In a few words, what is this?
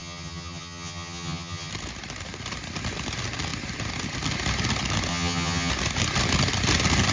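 firework fountain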